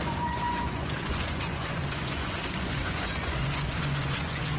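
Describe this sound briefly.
Twin-shaft metal shredder running.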